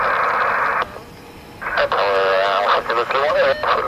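Air traffic control radio: a burst of hissing static about a second long, then a voice coming through the radio from about one and a half seconds in.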